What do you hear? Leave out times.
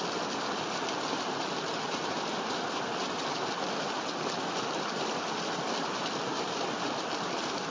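Small mountain stream cascading over rocks in a steady, unchanging rush of water.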